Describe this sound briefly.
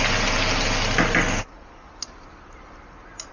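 Potato strips sizzling in a wok on an induction cooker while being stirred with a wooden spatula, with a few sharper scrapes against the pan.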